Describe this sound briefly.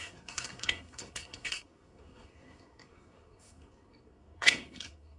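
Irregular sharp metallic clicks, taps and scrapes of hand work on an antique International Harvester engine's Type L magneto as it is worked loose.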